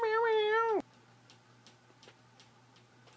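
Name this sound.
animal call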